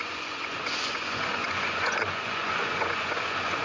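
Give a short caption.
Steady riding noise from a moving two-wheeler on a road: wind, tyres and running machinery mixed with passing traffic, with a constant whine throughout.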